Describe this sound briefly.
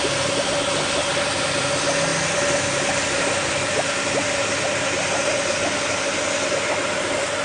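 Pump-fed venturi microbubble generator running: a steady hiss of water and air jetting into the water, with a steady hum.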